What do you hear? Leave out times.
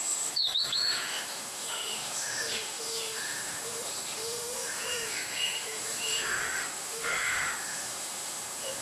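Birds chirping and calling: many short high chirps.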